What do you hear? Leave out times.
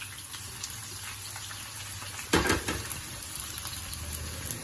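Sliced red onions sizzling and crackling in hot oil in a kadai.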